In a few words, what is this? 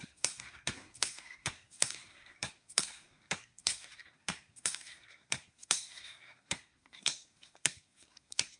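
banknotes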